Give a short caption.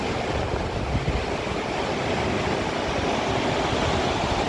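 Fast mountain river rushing steadily over rapids, a constant roar of whitewater.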